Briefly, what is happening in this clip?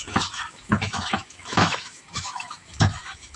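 Gloved hand squeezing and turning seasoned raw chicken pieces in a bowl, a run of irregular short squishing sounds.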